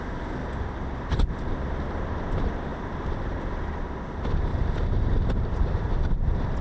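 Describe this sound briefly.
Car driving, heard from inside the cabin.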